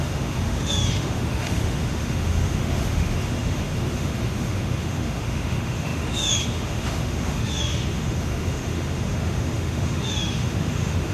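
Outdoor ambience: a bird gives a short, quick descending call four times, over a steady high-pitched insect drone and a low rumble on the microphone.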